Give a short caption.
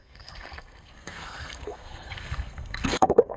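Muffled water sloshing and gurgling against a snorkeler's underwater camera as he swims, with irregular knocks and swells.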